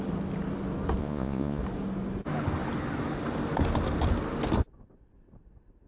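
Wind buffeting the microphone on a bass fishing boat, over a steady low hum, with a few sharp knocks about three and a half seconds in; then the sound suddenly drops away to a faint hiss.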